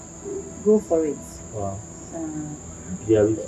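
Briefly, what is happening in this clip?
Night insects trilling: a steady, unbroken high-pitched drone under a woman's speech.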